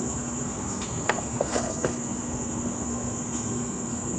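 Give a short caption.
Crickets chirping in a steady, high, unbroken trill over a low steady hum.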